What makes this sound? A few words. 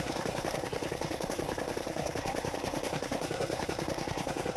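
hydraulic press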